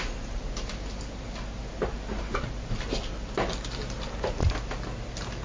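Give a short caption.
Clear plastic packaging bag crinkling and rustling as it is handled and opened.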